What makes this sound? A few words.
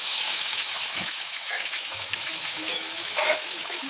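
frying food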